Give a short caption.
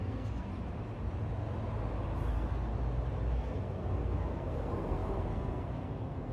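A road vehicle running.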